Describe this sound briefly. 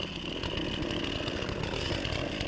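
Stihl chainsaw idling with a couple of short blips of the throttle.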